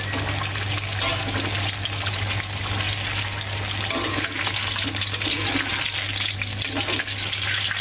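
Small whole round eggplants (terong gelatik) deep-frying in a wok of hot oil, sizzling and crackling steadily, while a wire strainer stirs them and lifts them out near the end. A steady low hum runs underneath.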